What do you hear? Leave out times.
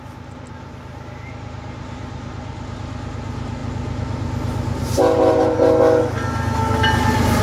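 BNSF manifest freight train at track speed.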